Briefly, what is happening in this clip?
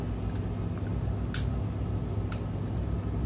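Steady low hum of a running household appliance.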